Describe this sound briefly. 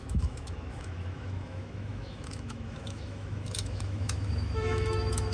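Thin rubber bands being stretched and snapped around a smartphone's glass and metal frame.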